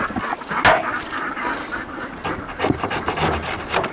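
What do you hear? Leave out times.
Domestic ducks quacking repeatedly.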